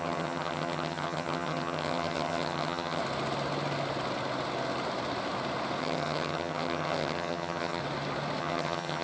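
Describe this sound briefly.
Fishing boat engine running steadily.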